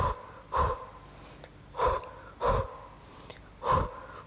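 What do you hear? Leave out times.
A woman's short, sharp Pilates breaths, taken two at a time ('double breath') with each leg switch of a hamstring pull.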